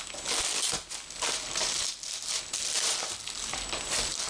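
Plastic bubble wrap crinkling and crackling in irregular bursts as it is pulled off a wrapped book.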